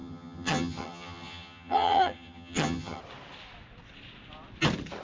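Three single gunshots, evenly about two seconds apart. A short, pitched voice call comes about a second after the first shot.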